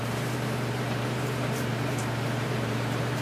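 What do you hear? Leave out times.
Steady low mechanical hum with a faint even hiss over it.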